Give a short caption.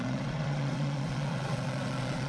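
Diesel farm tractor engine under full load, pulling a weight-transfer sled, holding a steady pitch throughout.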